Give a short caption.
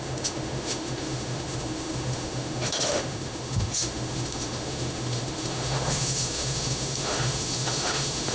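Butter sizzling and bubbling as it melts in hot bacon grease in a frying pan.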